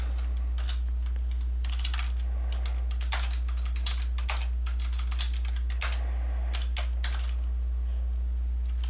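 Typing on a computer keyboard: a run of irregular keystroke clicks, with a brief pause in the second half, over a steady low hum.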